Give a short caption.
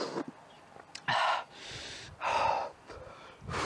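A man breathing hard in a string of heavy breaths and gasps after chugging a cup of soda.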